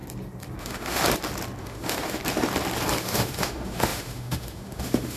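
Plastic packaging crinkling and rustling in irregular bursts as it is pulled from a plastic courier bag and handled, loudest about a second in.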